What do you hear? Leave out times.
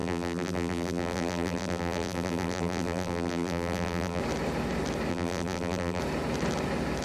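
Semi-truck diesel engines idling steadily, a constant low hum with a light, even clatter on top.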